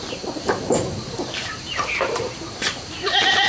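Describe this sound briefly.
Farmyard animals calling: scattered short chirps and clucks.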